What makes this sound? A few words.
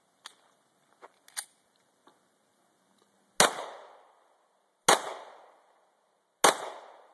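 pistol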